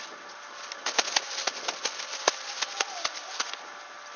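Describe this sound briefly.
Plastic bag crinkling and rustling as it is scrunched in the hands.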